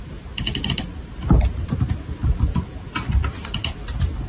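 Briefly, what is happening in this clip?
Typing on a laptop keyboard: irregular light key clicks.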